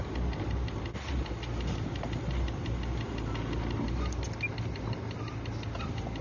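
Semi-truck's diesel engine running as the truck rolls slowly, heard from inside the cab: a steady low drone with light ticks and rattles over it.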